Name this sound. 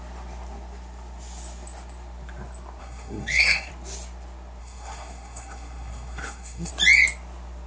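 dog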